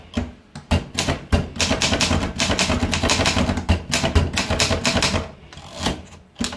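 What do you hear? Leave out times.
Orbis manual portable typewriter.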